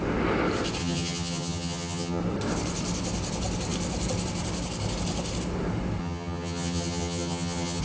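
A small piece of sandpaper rubbed by hand in quick short strokes across the face of a vulcanite pipe stem, sanding off oxidation: a faint, even scratching that stops briefly twice.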